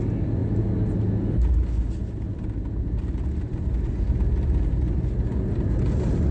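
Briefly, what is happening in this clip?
Airbus A320 cabin noise on landing.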